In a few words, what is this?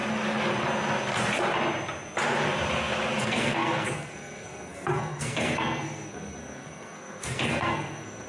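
food extruder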